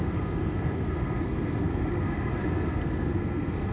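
Airbus A321-231 cabin noise in flight: a steady rush of airflow and engine drone, with a faint steady whine above it.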